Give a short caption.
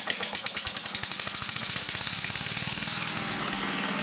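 Diesel engine driving the water pump for jet-drilling a well, running steadily with a fast, even beat.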